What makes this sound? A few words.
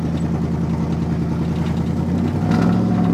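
pickup truck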